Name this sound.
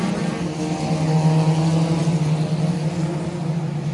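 race car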